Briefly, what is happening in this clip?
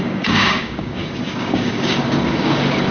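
Car engine running steadily inside a taxi, with several sharp knocks and thumps.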